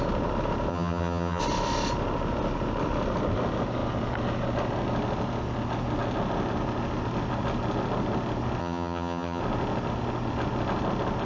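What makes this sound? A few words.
bench buffer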